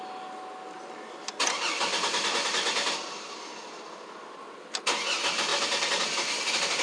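A 2003 Chevrolet Trailblazer's engine being cranked by the starter in two tries without catching: a short burst of fast, even cranking about one and a half seconds in, a pause, then cranking again from about four and a half seconds in. It is a hard start, which the owner puts down to a fuel problem made worse by the truck sitting.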